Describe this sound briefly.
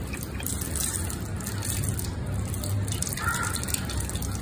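Water dripping and lightly splashing from a wet, freshly washed dog onto the floor.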